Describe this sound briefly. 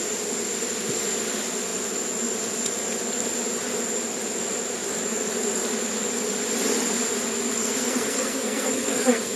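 Steady buzzing hum of a large honeybee colony on the open frames of a hive box.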